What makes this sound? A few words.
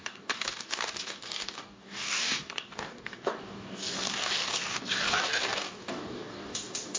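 tap water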